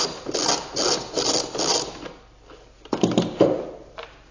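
Socket ratchet wrench clicking in a run of even back-strokes, about two and a half a second, as it undoes a bolt. A couple of metal clanks follow about three seconds in.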